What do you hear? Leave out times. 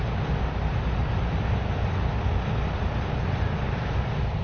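Freight train of tank cars and covered hoppers rolling past over a grade crossing: a steady rumble and clatter of wheels on rail.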